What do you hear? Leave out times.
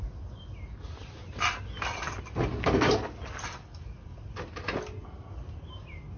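Metal clanks and knocks, several with a short ringing note, from hands and tools working on a small engine as it is unbolted and lifted off its mount.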